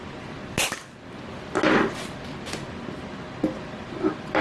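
Diagonal cutters snipping a steel compression spring in half with one sharp snap about a second in. After it come a louder knock and several lighter clicks and taps as the small metal parts and the cutters are set down on the wooden workbench.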